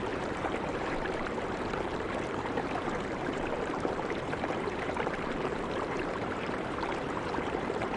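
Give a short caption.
River water flowing steadily, a continuous even rush of moving water.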